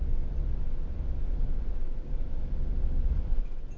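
Camper van heard from inside while driving, with engine and tyres on wet asphalt making a steady low rumble and a faint steady whine.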